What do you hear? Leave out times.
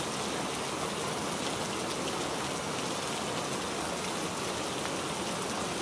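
Steady rain falling on leafy foliage: an even hiss with a fine patter of drops striking leaves, with no let-up or thunder.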